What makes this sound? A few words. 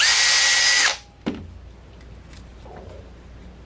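cordless drill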